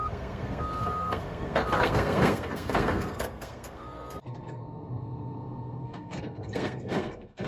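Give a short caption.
Diesel engine running with a steady thin whine.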